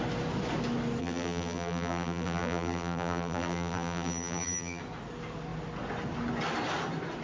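Sumitomo SH210 hydraulic excavator's diesel engine running under load with a steady drone and a whine from the hydraulics as the boom swings back from the truck and lowers the bucket. A brief high squeal comes about halfway through, and a rush of rougher noise comes near the end.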